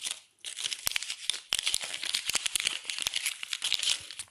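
Folded paper leaflet crinkling as it is handled and unfolded: a dense run of crackles with a short lull about half a second in, dying away near the end.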